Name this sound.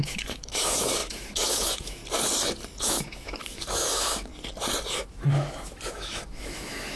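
slurping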